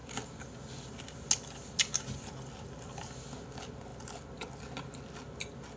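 A person chewing food close to the microphone, with two sharp crunchy clicks about a second and a half and two seconds in and a few fainter ones later.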